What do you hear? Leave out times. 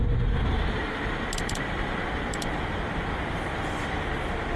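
Low, loud rumble of a moving vehicle.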